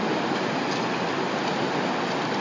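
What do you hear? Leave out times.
Steady rush of river water pouring over a small waterfall into a pool.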